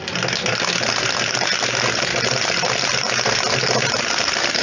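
Two dice rattling rapidly and without a break against the clear plastic dome of a dice roller. The rattle starts just after the beginning.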